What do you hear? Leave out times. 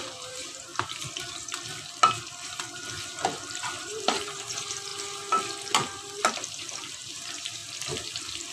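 Sliced shallots frying in a little oil in a wok.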